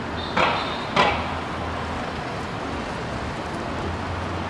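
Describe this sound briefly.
City street traffic noise heard from a bicycle in moving traffic: a steady wash of passing vehicles and engines.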